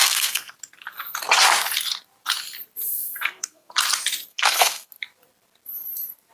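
A series of irregular dry crunches, several close together in the first two seconds, more around four to five seconds in, with quiet gaps between them.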